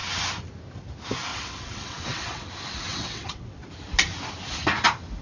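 Pages of a hardback picture book being turned by hand: paper rustling and sliding for about three seconds, then a few short sharp clicks as the pages are handled and settle.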